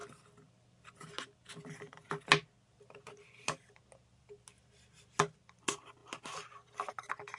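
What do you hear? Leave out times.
Cardboard smartwatch box handled on a wooden table: scattered taps, knocks and scrapes as it is turned over.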